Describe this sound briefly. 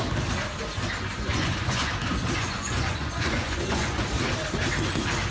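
Boxing gym sparring sounds: irregular slaps and thuds of gloved punches and shoes scuffing on the ring canvas, over a steady low hum.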